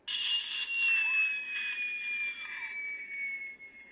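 MPH Z-15 police radar's Doppler audio tone, a steady whistle-like tone that starts a moment in and glides slowly down in pitch as the simulated target speed from the signal generator is turned down toward 55 mph.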